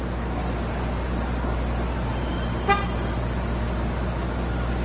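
Steady city street traffic, with one short car horn toot about three seconds in.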